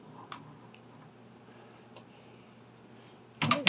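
A few faint clicks of the metal vertical GPU bracket knocking against the PC case frame as it is fitted, with louder knocks near the end; mostly quiet in between.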